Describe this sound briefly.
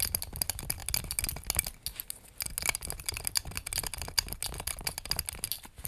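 Fingernails and ringed fingers tapping and scratching on an oval metal belt buckle with a raised rose emblem, making quick, irregular light clicks and clinks. A low rubbing rumble from the hands runs under the clicks for most of the time.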